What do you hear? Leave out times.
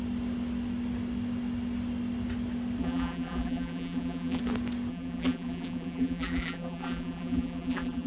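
A steady electric hum at one low pitch, like a small fan or blower motor running on the repair bench.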